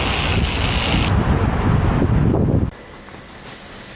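A steady rushing noise, with a higher hiss over about the first second, that cuts off suddenly about three seconds in and leaves only faint background noise.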